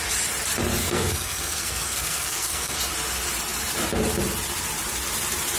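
Minced beef sizzling as it fries in a frying pan, stirred with a wooden spatula that knocks against the pan a few times, the loudest knock about two-thirds of the way through.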